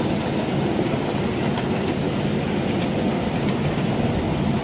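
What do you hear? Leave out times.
Miniature railway train running along the track, heard from a carriage at the back: a steady hum from the small locomotive and the rumble of wheels on rail, with occasional clicks.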